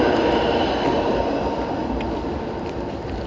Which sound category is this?
Soundscapes > Urban